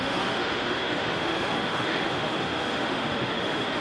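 Steady background room noise with no speech: an even hiss at a constant level, with a thin, high, steady whine running through it.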